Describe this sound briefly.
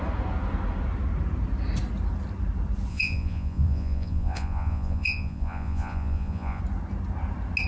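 Geiger counter ticking as it detects counts.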